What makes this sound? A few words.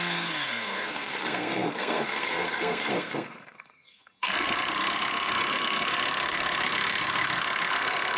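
chisel and impact driver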